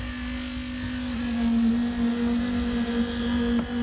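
Concrete needle (poker) vibrator running in fresh concrete, a steady hum at one even pitch that steps up slightly about a second in, over a low rumble. It is compacting the concrete, shaking out trapped air.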